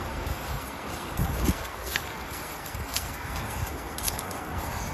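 Footsteps walking over grass and dry leaves: a few irregular soft thuds with faint light clicks.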